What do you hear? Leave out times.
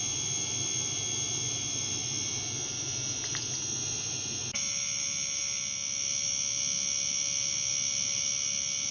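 Small electric circulation pump motor running with a steady buzz and a high hiss.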